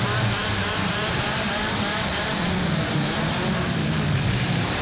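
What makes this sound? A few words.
car engine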